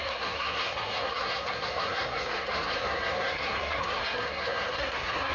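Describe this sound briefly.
O-gauge model Norfolk & Western J-class steam locomotive and its passenger cars rolling past: a fast, even run of wheel clicks on the track over a hiss.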